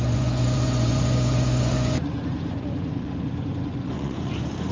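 Motorboat engine running steadily with a deep, even hum. About two seconds in the sound changes abruptly and the hum becomes less distinct.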